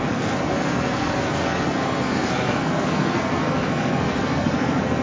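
Passenger shuttle boat's engine running steadily under way, a low even drone with the hiss of water along the hull.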